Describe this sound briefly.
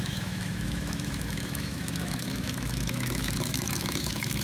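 Water pouring steadily from a tap on a PVC standpipe onto the ground, the outflow lifted there by a hydraulic ram pump.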